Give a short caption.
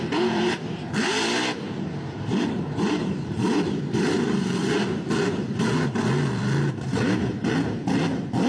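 Mud truck's engine revving hard, its pitch climbing and dropping again and again, while the spinning tyres churn and throw mud.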